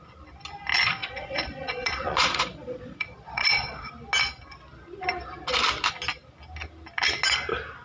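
Steel motorcycle spokes clinking against the drum hub and against each other as they are pushed one at a time through the holes of the hub flange: a series of separate, irregularly spaced metallic clinks.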